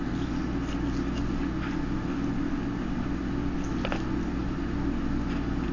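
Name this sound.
mechanical hum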